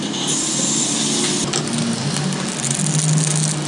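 Cutlery working at a plate of instant noodles with a crispy fried egg: two stretches of scraping and crackling, with a couple of sharp clicks between them.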